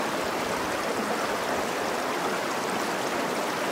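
Steady rush of a shallow creek running over rocks.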